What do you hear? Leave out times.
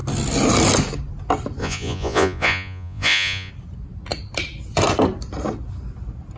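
1700s wooden molding plane cutting a profile along the edge of a board: repeated rasping strokes of the iron shaving the wood, in runs with short pauses between passes.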